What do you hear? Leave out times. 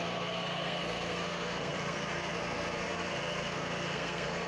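Corn grinding mill running steadily and loudly while grinding dried corn kernels into meal.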